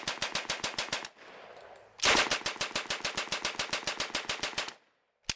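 1944 M3 "grease gun" submachine gun firing .45 ACP on full auto at a fairly low rate of about nine shots a second: a burst of about a second and a half, a short pause, then a longer burst of nearly three seconds. A single sharp crack follows near the end.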